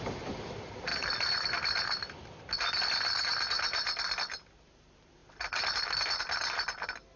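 Glass bottles rattling and clinking together in a crate, in three bursts of quick clinks a second or two long, with short pauses between them.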